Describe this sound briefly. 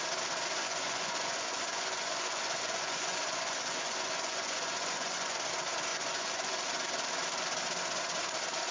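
An old metal-turning lathe running steadily at constant speed while it turns a metal workpiece against the cutting tool.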